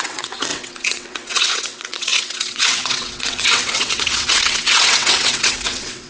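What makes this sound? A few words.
card pack wrapper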